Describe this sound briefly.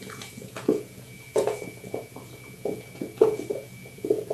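Wet squishing of soapy hands rubbing a bar of recycled soap into thick lather, in irregular quick strokes.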